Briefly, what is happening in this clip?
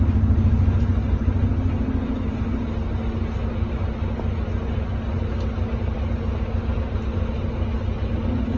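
Volvo B9RLE city bus's rear-mounted diesel engine running as the bus drives, heard from inside the passenger cabin near the back.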